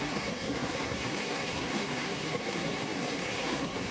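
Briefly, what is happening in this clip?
Jet turbine noise on an air base flight line.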